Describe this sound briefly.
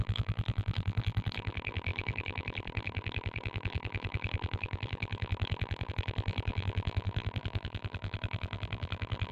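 Single-cylinder Petter diesel engine running steadily under load, driving a tube-well pump through a flat belt, with a rapid, even beat of firing strokes.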